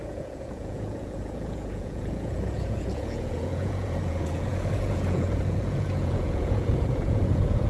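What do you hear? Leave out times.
Car driving.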